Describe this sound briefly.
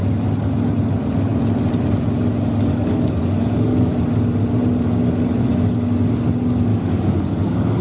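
Lifted mud-bog truck engines running steadily.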